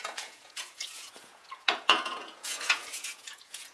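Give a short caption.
Empty aluminium soda cans handled and set down on a desk.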